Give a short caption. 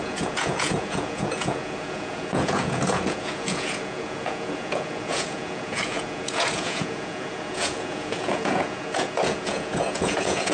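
Foundry sand being rammed into a wooden core box with a hand rod.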